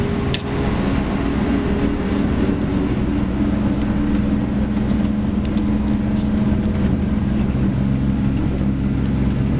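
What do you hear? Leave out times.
Busscar El Buss 340 coach on a Mercedes-Benz O-500M chassis, heard from inside while driving: a steady engine drone mixed with road noise.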